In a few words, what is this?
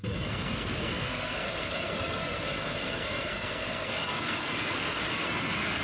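blow dryer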